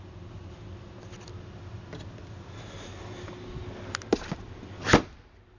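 A few light knocks, then one loud thump a little over four and a half seconds in as the boat's padded engine-compartment hatch is shut, over a steady low room hum.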